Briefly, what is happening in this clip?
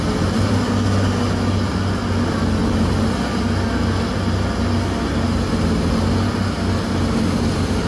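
Terex RH170 hydraulic front shovel running under load as it digs, a loud steady heavy-machine drone whose deep hum swells and eases as the bucket works the face.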